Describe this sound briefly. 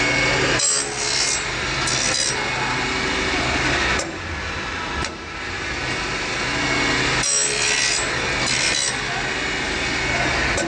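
CNC channel letter bending machine at work: a steady motor hum, broken by four short scraping bursts as the metal strip is worked through the bending head, and three sharp clicks.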